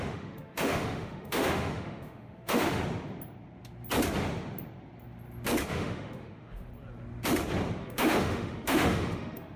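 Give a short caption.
AR-15 semi-automatic rifle fired shot after shot at an uneven pace, often two shots close together, each crack echoing in an indoor shooting range.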